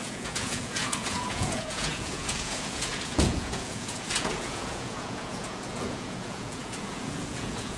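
Stage props being moved by hand during a scene change: shuffling, scuffs, knocks and footsteps, with a loud thump about three seconds in and a smaller one just after.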